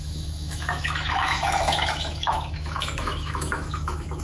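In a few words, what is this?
pouring water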